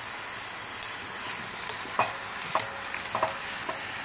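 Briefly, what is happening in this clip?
Ground beef sizzling as it starts frying in a hot pot.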